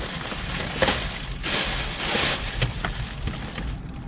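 Rustling and crinkling of takeout packaging as a cardboard fried-chicken box and its paper liner are opened, in uneven bursts with a few small clicks, alongside a plastic bag being handled.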